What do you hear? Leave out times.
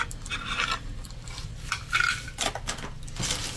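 Handling noise from Trek Madone Gen 6 seatpost and clamp parts being picked up, turned and set down on a paper-covered table.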